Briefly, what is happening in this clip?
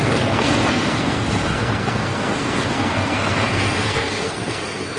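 Double-stack intermodal freight train's well cars rolling past on jointed track, wheels clattering with a thin high wheel squeal. The sound holds steady.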